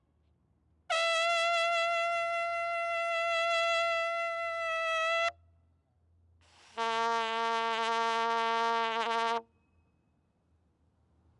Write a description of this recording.
One young guy playing bugle befor his rehearsal with his military band. Very close recording.